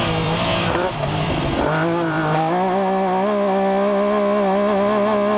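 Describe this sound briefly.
Yamaha YXZ1000R UTV's three-cylinder engine under race power, heard from inside the cab, its pitch climbing through each gear and dropping back at every shift, again and again.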